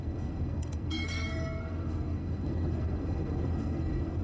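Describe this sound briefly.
Steady low rumble of a motor vehicle driving along a road.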